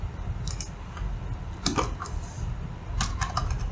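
Scattered clicks of a computer keyboard and mouse during code editing: single keystrokes about a second and two seconds in, then a quick run of several keys a little past three seconds.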